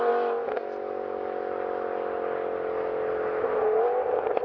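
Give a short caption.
Bi-supercharged BMW M5 V10 accelerating hard.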